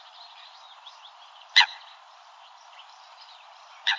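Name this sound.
moorhen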